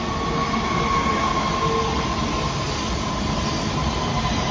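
Breda A650 subway cars rolling past along the platform as the train pulls into the station, a steady rumble of wheels and running gear with a faint steady high whine over it.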